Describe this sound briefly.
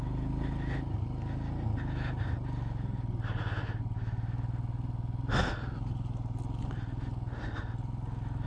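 Motorcycle engine running steadily at low speed over a rough off-road track.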